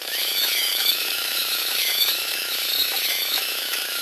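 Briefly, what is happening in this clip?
A small electric motor in a Tamiya 4-speed crank gearbox whirs as it drives the plastic Lego gears and crank-linked legs of a walking robot. It stops and restarts several times.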